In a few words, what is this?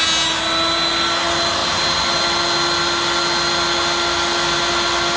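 router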